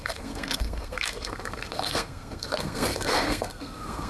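German Shepherd chewing and working its mouth over food crumbs on a tabletop, a scatter of small crunches and wet mouth clicks.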